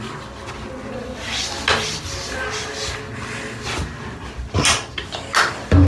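Handling noises close to the microphone: a few sharp clicks and knocks, with the loudest, heaviest bumps near the end, over a faint rubbing hiss.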